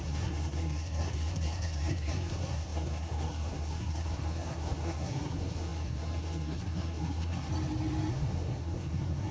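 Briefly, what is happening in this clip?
Engine of a turbocharged Chevy S10 pickup idling loud and steady.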